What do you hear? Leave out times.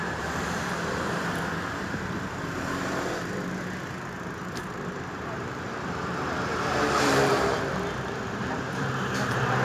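City street traffic: steady road noise with a motor vehicle engine passing close.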